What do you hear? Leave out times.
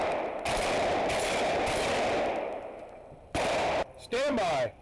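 A competitor's firearm shooting at close range: loud, clipped shots, each with a short echo.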